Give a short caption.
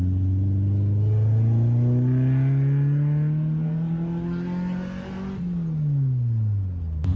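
Fiat Uno 1.6R's naturally aspirated 1.6-litre four-cylinder, fitted with a 288 camshaft and a 4-into-1 header on a straight-through sport exhaust, heard from inside the cabin accelerating hard.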